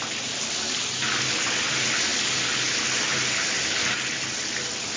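Shower water spraying from an overhead showerhead and splashing down, a steady hiss.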